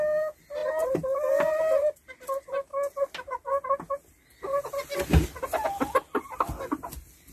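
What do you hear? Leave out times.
Bantam Cochin hen clucking in short runs, with several long, drawn-out calls.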